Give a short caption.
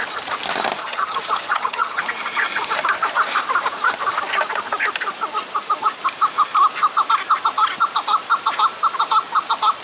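Chukar partridges calling.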